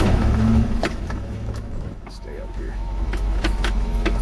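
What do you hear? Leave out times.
Land Rover Discovery II's V8 running at a slow crawl, heard from inside the cab, with frequent knocks and rattles as the truck works over a rocky trail.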